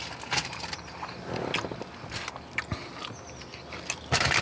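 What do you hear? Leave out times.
Close-up chewing with small wet clicks.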